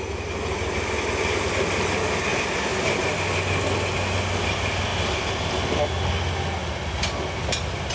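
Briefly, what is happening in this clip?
DE10 diesel-hydraulic locomotive running slowly past and moving away.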